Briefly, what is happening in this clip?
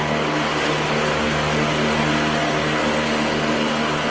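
A small boat's motor running steadily at an even speed, with the rush of water and hull noise under it.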